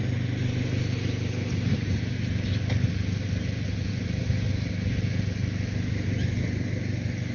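The diesel engine of an Agri Master 1604 160 hp tractor, idling steadily with an even low rumble.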